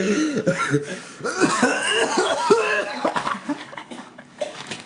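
A person coughing hard several times over the first three seconds or so, then quieter.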